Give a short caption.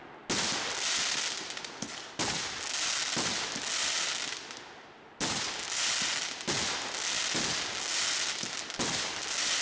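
A 100-shot, 1.5-inch consumer fireworks cake (TT-0314 «Фейерверк 100») firing.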